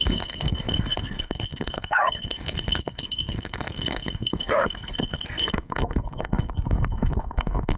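Hunting dogs barking and snarling in a scuffle with a wild boar, heard through a dog-worn camera that knocks and scrapes against fur all through, with two louder calls. A steady high whine stops about five and a half seconds in.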